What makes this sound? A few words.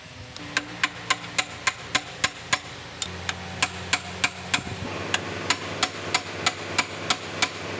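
hammer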